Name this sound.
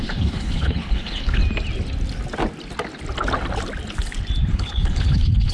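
canoe paddle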